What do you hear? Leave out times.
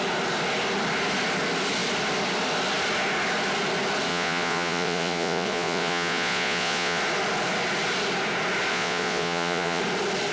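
AV-8B Harrier's Rolls-Royce Pegasus turbofan running at high thrust as the jet hovers.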